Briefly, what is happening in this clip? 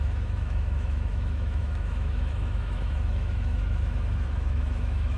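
Vehicles moving slowly.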